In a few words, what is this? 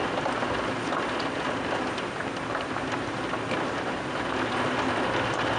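rain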